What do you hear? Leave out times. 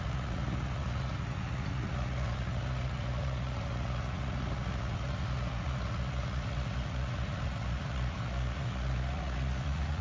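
New Holland 3630 tractor's diesel engine running under heavy load as it pulls against another tractor in a tug of war.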